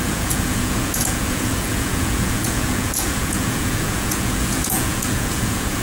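Scattered light clicks of small metal parts and a hand tool being worked into the top of a pneumatic tool's housing during assembly, about nine in all, the loudest a little past halfway, over a steady background hum.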